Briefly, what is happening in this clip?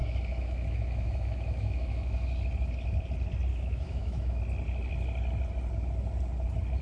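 Diesel engine of a large river cargo vessel running as it moves past: a steady low drone with a constant humming tone above it.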